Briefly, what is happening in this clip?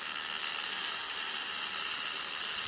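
Electric tattoo machine buzzing steadily as it lines a tattoo on skin.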